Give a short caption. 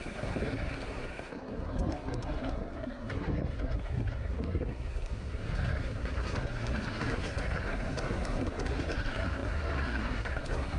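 Mountain bike riding down a dirt jump trail, heard from a camera on the rider: a steady rush of tyre rumble and moving air.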